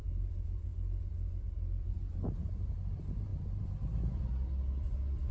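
1978 pickup truck's engine running with a steady low rumble, with a single short knock about two and a half seconds in.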